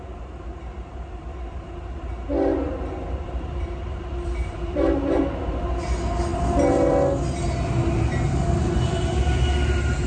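Union Pacific diesel freight locomotive's air horn sounding three short blasts, about 2.3, 5 and 7 seconds in, the last one the longest. Then the locomotives' diesel rumble and steel wheels on the rail grow louder as the lead units pass close by.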